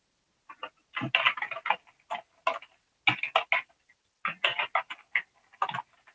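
Irregular runs of quick, light clicks in short bursts separated by brief pauses.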